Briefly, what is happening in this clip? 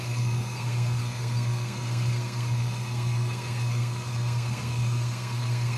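Ragdoll cat purring: a low, steady hum that swells and fades in a quick, even rhythm.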